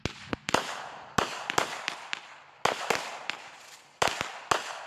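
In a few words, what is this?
fireworks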